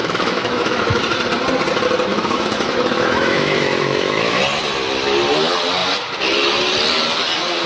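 Small motorcycle engine revving up and down as a stunt rider circles the floor of a wooden well-of-death drum.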